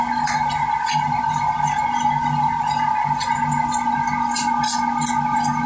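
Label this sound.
machine hum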